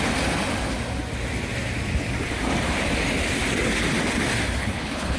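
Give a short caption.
Small waves washing onto a sandy beach.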